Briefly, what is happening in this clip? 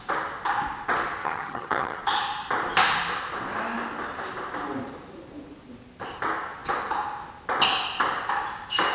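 Table tennis rallies.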